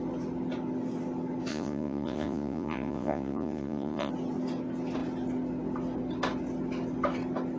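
Countertop blender motor running steadily, chopping cooked chicken, with sharp irregular clicks as a spatula pushes the chicken down into the blades.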